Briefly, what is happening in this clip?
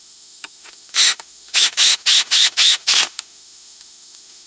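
Cordless drill driving screws into a wooden stump in short trigger-pulsed bursts, three runs of about six to ten quick bursts each.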